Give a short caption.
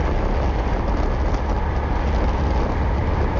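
Wind rushing and buffeting over an action camera's microphone on a fast road-bike descent at about 35 mph, with the rumble of road-bike tyres on rough tarmac.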